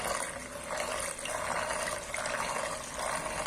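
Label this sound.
draining water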